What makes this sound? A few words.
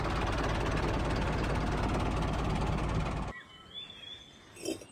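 birds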